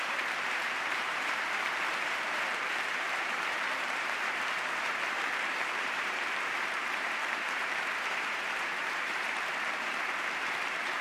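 Standing ovation from a large seated audience of legislators: many people clapping together in a steady, unbroken applause.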